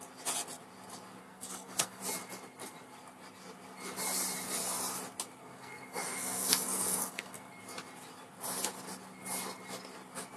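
A felt-tip marker drawing on paper: scratchy strokes of the tip against the sheet, two of them longer near the middle, with a faint steady hum underneath.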